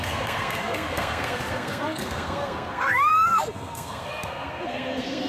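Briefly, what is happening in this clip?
Basketball game on an indoor hardwood-type court: the ball bouncing and players' sneakers squeaking on the floor.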